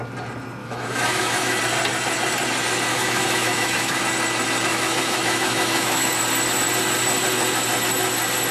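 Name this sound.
machine tool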